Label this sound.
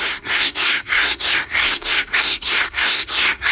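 scrub brush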